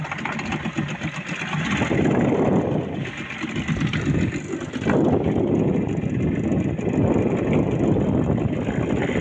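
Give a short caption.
Fishing boat's engine running, its level rising and falling.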